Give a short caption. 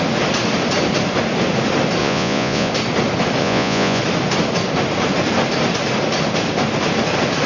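Passenger train coaches rolling across a steel truss bridge: a steady rumble, with the wheels clattering over the rail joints.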